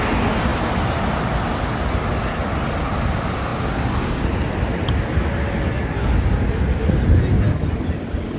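Road traffic passing on a city avenue, a steady rumble and hiss of cars and tyres, with wind buffeting the microphone. It swells a little about six to seven seconds in.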